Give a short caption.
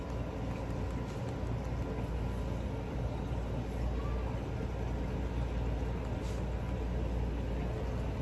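Steady low background rumble with a faint hiss over it, without clear events.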